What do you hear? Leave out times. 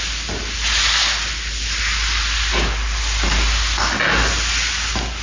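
Wet cotton string mop swished back and forth across a tiled floor, a soft wet rubbing with each stroke.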